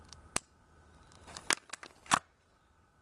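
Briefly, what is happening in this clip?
A firecracker fuse burning in the breech of a break-barrel pellet rifle, with a faint fizz. Several sharp clicks come as the gun is handled and the barrel is snapped shut.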